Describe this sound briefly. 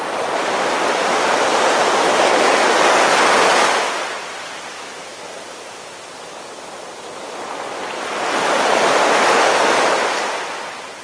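Ocean waves washing in.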